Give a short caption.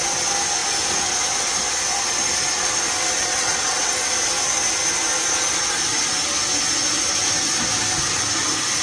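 Steady, unbroken hiss of steam in a steam locomotive's cab, beside the open firebox, with no chuffing rhythm: the engine is standing in steam rather than working.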